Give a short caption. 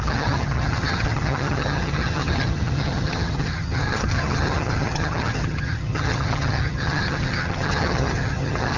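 Wind buffeting the rider's camera microphone during a fast mountain-bike descent, mixed with steady tyre and trail noise from the bike.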